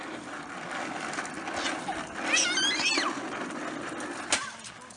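Hard plastic wheels of a toddler's ride-on toy rolling over a concrete driveway, a steady rumble, with a brief high squeal about halfway and a single sharp knock near the end.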